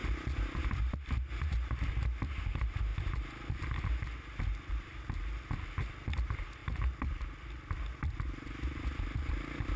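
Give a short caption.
350X ATV engine running steadily as the machine rides along.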